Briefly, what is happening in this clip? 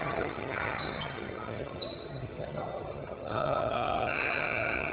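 Gymnasium sound during a stoppage in a basketball game: scattered voices of players and spectators echoing in the hall, short squeaks of sneakers on the hardwood court, and a few bounces of the basketball.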